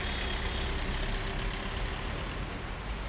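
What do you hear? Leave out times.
Steady road traffic.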